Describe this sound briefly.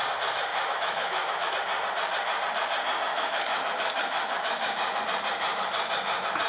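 An H0 model train running along the layout with a camera car on board: a steady whirr of motor and wheels with fast, even rail clicks.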